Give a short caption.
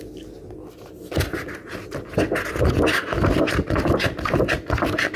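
Pages of a large book flipped quickly in runs, a rapid series of papery flicks and rustles close to the microphone.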